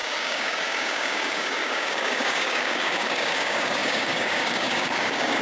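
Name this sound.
tractor engine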